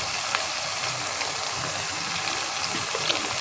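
Onion, tomato and chilli-powder masala frying in oil in a pan, a steady faint sizzle with a few light ticks of the spatula stirring. It cuts out abruptly a little before the end, then comes back slightly quieter.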